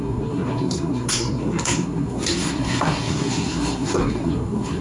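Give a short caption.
Close-up eating sounds: wet smacks and squishy chewing of corn on the cob.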